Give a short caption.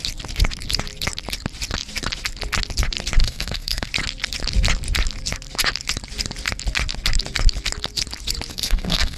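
A cat's fur rubbing and pressing against a binaural microphone's ear: dense, crackly scratching.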